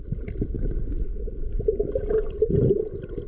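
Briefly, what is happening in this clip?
Sea water sloshing and gurgling around a camera at the waterline, with a few sharp splashes.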